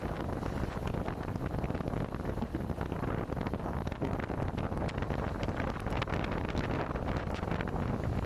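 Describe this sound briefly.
A boat's engine running steadily under way at sea, with wind buffeting the microphone.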